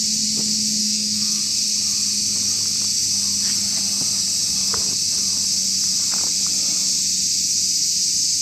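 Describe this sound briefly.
Chorus of cicadas: a steady, shrill high-pitched drone that does not let up.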